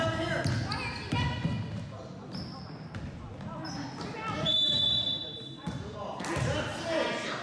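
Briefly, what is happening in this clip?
A basketball bouncing on a hardwood gym floor during a game, among players' and spectators' voices echoing in a large gym, with a few short high squeaks.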